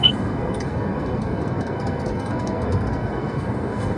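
Steady hum of a car heard from inside its cabin, with a short high beep about a quarter of a second in.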